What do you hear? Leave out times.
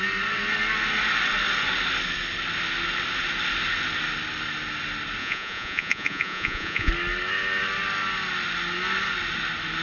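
Snowmobile engine running under way on a trail, its pitch rising and falling as the throttle is worked.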